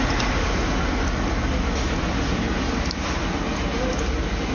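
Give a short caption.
Steady low rumble of background traffic noise, with a few faint clicks as a long screwdriver works the screw on a brake master cylinder piston.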